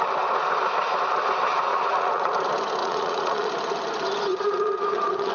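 A steady mechanical running noise with a fast rattle, and a steady hum that comes in about four and a half seconds in.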